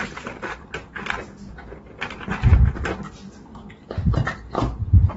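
Clicks and light clatter of hard plastic parts being handled: a 3D-printed propeller being fitted onto a steel shaft with pliers and the plastic hull turned in the hands, with a few dull knocks around the middle and near the end.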